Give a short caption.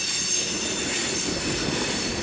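A Norfolk Southern mixed freight train rolls past at a level crossing, a continuous rumble of freight cars on the rails.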